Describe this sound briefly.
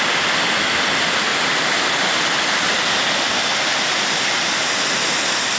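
Creek waterfall, foaming water rushing over rocks: a loud, steady rush of water.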